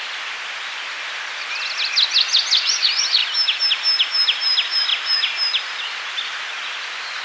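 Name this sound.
songbird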